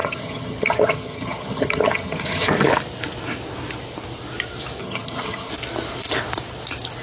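Close-miked mouth sounds of drinking orange juice from a glass: small wet clicks and swallows scattered throughout. About two seconds in comes one much louder knock as the glass is set down.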